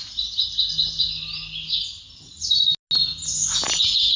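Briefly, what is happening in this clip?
Birds chirping and singing in short high phrases, on and off, over a faint low hum.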